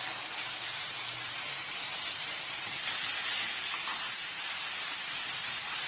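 Freshwater mussel meat dropped into hot oil with fried shallots: a sudden loud sizzle that carries on steadily as the meat is stir-fried to firm it up.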